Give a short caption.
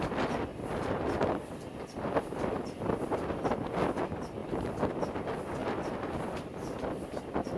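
LNER A4 Pacific steam locomotive 60009 running along the line, heard from beside its cab, a steady rush of noise broken by irregular clatter from the wheels and track.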